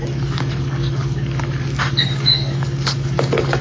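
Scissors working at a package, a scatter of small snips, clicks and rustles as the blades struggle to cut. A steady low hum runs underneath.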